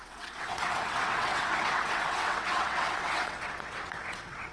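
Audience applauding at the close of a speech: the clapping builds within the first second, holds, then dies away, with a few last single claps near the end.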